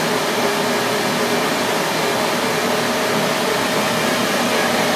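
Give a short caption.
Epilog Mini laser engraver running while it engraves a photo into black marble: a steady whir of fans and moving air with a few faint steady tones.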